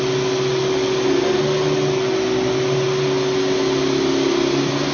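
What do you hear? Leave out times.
Hoover PowerMax canister vacuum cleaner running with a steady motor whine.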